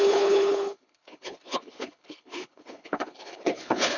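Disc sander running with the edge of a plywood disc held against it: a steady motor hum under the hiss of sanding, which cuts off suddenly about a second in. After that, faint scattered knocks and rubs of the wooden disc being pressed into its MDF ring as it is test-fitted.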